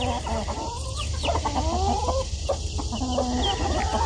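Mother hen clucking in a run of short, soft calls, with her young chicks giving a few high peeps. This is her ordinary clucking, not yet the food call that brings the chicks down the ramp.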